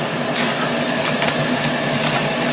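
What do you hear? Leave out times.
Water being poured into a simmering pot of food in a large kadai, splashing and bubbling, with a few brief splashy clicks, over a steady low kitchen hum.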